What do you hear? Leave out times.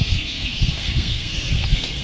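Outdoor ambience of many small birds chirping continuously, over a low, uneven rumble.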